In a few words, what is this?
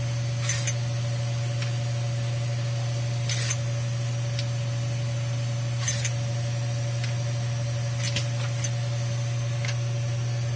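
pick-and-place machine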